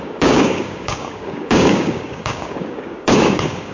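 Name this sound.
fireworks cake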